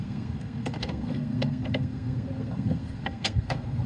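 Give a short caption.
Irregular metallic clinks and taps from a long steel bar working against the clutch basket and centrifugal (automatic) clutch drum of a Suzuki Shogun SP125 engine with its clutch cover off.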